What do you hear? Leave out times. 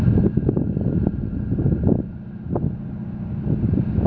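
Diesel engines of a high-speed catamaran ferry running with a steady low drone as it pulls away from the dock, broken by irregular gusts of wind on the microphone.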